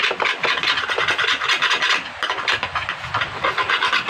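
A hand file rasping against a chainsaw chain in quick, repeated strokes as the cutters are sharpened by hand.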